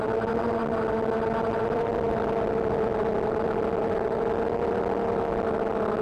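DJI Phantom quadcopter's electric motors and propellers whining steadily in flight, heard from the onboard camera. The pitch drifts slightly up and back down partway through.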